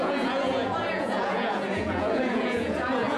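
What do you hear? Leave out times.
Many people talking at once in a crowded room: a steady hubbub of overlapping conversations with no single voice standing out.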